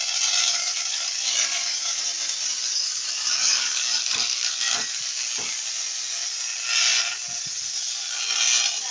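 Tesla coil sparking: a continuous harsh buzzing crackle of electrical discharge from the toroid topload, with a few sharp snaps around the middle and louder surges near the end.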